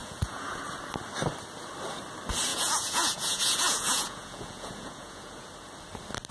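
Dog shifting on bedding right at a phone's microphone: soft rustling and a few sharp knocks, with a run of quick sniffs, about five a second, near the middle.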